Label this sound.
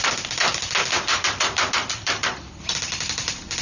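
airsoft gun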